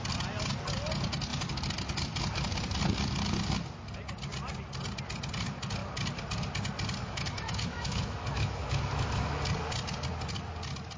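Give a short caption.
Supercharged engine of a light modified pulling tractor running loud and rough.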